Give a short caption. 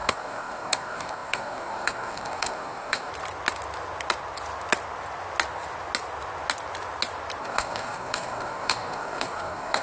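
Scandi-grind bushcraft knife chopping into a small branch held in the other hand, taking the bark off.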